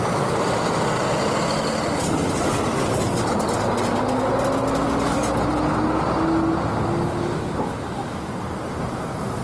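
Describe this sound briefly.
A ČD railcar runs over the level crossing while the AŽD 71 signal's classic bell rings in quick, even strokes.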